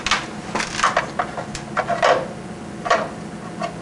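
Irregular sharp clicks and taps, about nine in four seconds, from hands working a blue plastic toy device on a wall panel; the loudest comes a little past two seconds in.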